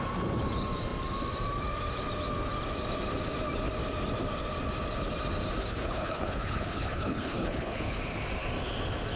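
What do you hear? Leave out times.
A go-kart driven at racing speed, heard from the driver's seat: a loud, steady rumble with a wavering whine.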